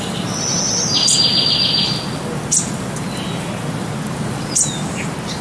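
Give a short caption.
Birdsong.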